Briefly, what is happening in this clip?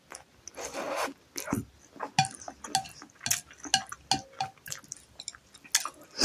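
A person chewing a mouthful of egg noodles and vegetable gyoza dumplings, with irregular wet mouth smacks and clicks. One sharper knock.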